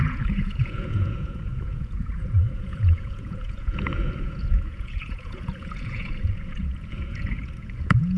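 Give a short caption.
Water heard through a camera held underwater: a low, muffled rumble of moving water with gurgling and a few brief clicks.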